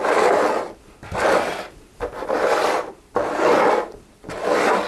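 Camping mugs slid across a wooden tabletop in a shell-game shuffle: five scraping slides, about one a second.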